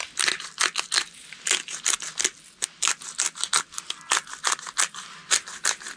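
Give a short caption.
Black pepper being ground from a hand pepper mill.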